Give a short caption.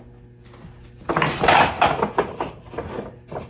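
Small wooden drawers of an oak machinist's chest being slid in and out and pushed into place: intermittent wood-on-wood scraping and knocks.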